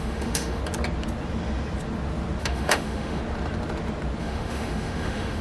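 Steady background hum with light handling noise from hands moving a stuffed crocheted piece, including a few soft clicks about half a second in and one sharper click about two and a half seconds in.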